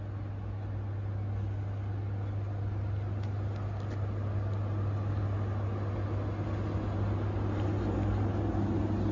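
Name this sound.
train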